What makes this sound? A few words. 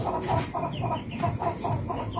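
chicken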